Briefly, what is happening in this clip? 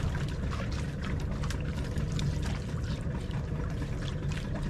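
Water sloshing and trickling against a small fishing boat's hull over a steady low rumble, with scattered light clicks and a few louder low thumps.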